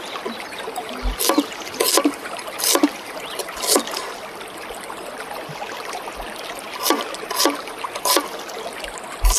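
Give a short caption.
Large forged chef's knife chopping shallots and garlic on a wooden chopping board.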